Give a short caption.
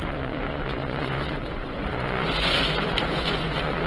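Opel car engine running under load while driving on snow, heard from inside the cabin over a steady road rush.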